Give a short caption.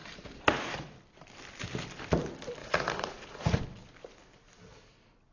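Plastic wrapping around a network switch crinkling and rustling as it is handled and pulled off.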